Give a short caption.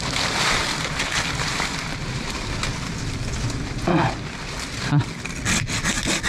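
Hand saw cutting through a thin tree trunk in quick back-and-forth strokes.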